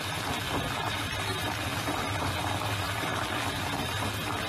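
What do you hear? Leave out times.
Pot of water at a rolling boil around blanching leafy greens: a steady bubbling hiss flecked with many small pops.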